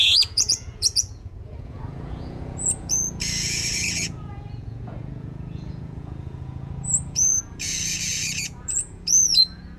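Orange-headed thrush singing: quick chirps, then high whistled notes each run into a harsh, buzzy phrase about a second long, twice, with a last rising-and-falling whistle near the end.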